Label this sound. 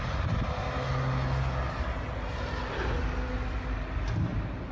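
train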